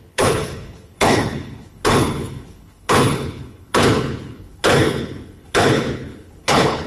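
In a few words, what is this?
hammer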